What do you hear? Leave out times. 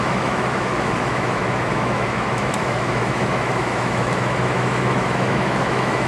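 Steady engine hum and road noise of a car being driven, heard from inside the cabin.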